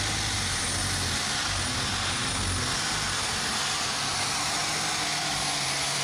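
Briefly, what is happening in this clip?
Light super stock pulling tractor's turbocharged engine at full power during a pull.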